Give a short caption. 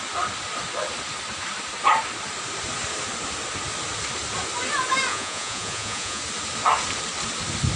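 Steady noise of strong storm wind and rain.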